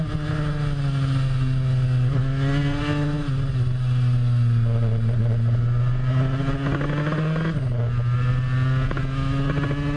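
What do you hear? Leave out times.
1973 Yamaha RD350 two-stroke parallel twin, built as a TZ350 replica, heard from on board, revving hard up through the gears; the engine note climbs and falls repeatedly.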